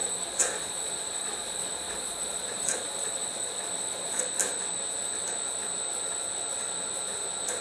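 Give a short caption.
Smart and Brown 1024 lathe running at low speed in gear, its cutter taking a light cut along a clock fusee's thread: a steady high whine over a mechanical hum, with a few sharp clicks scattered through.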